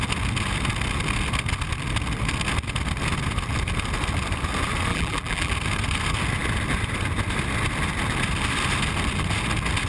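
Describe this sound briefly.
Loud, steady rush of freefall wind buffeting a skydiver's camera microphone.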